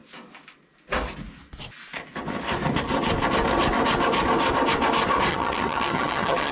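Hand body file scraping Bondo auto body filler on a truck fender edge. The rapid scraping strokes start about a second in, build to a steady rasping and stop abruptly just before the end. There is a sharp click at the very start.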